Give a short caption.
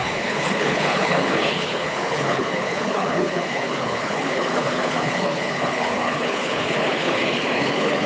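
Radio-controlled model trucks running: a steady mechanical whir of electric drive motors and gearboxes.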